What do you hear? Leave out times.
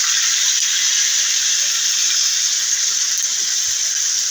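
Pork frying in a wok with sauce just poured in, giving a steady sizzle with a few small pops.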